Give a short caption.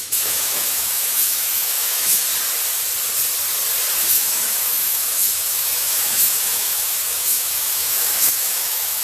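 Compressed-air paint spray gun hissing as it sprays primer, in trigger-pulled passes.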